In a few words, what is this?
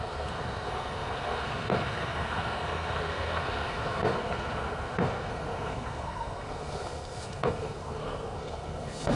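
fireworks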